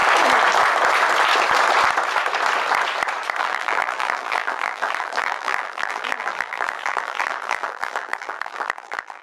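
Audience applauding: dense applause at first, thinning after a couple of seconds into scattered single claps that die away near the end.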